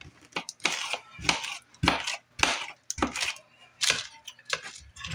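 Sharp kitchen knife slicing through peeled pineapple flesh onto a cookie sheet: about eight short, crisp cutting strokes, roughly one every half second to second.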